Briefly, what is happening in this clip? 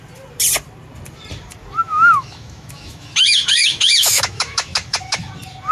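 Indian ringneck parakeet calling in short squawks and chirps.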